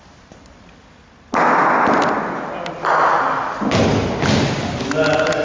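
Three sudden, loud thuds echoing in a large hall: the first about one and a half seconds in, the others a second or so apart. Each fades out in the room. Men's voices follow near the end.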